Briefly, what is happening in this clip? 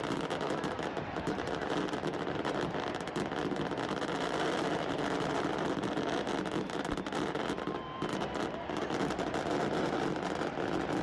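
Large stadium crowd of football supporters cheering and chanting, a loud, steady mass of crowd noise with no break.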